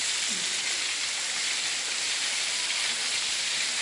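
Steady rain falling, an even hiss that holds level without breaks.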